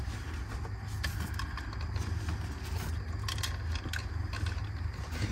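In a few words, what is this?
handling noise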